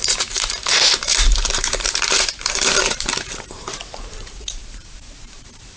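A trading card pack's wrapper being torn open and crinkled, with dense crackling and rustling for about the first three seconds. After that comes softer rustling as the cards are taken out and handled.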